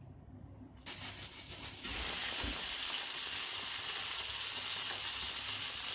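Slices of raw pork sizzling in hot oil in a non-stick frying pan: a loud frying hiss that starts about a second in as the meat goes into the oil, then grows louder and holds steady.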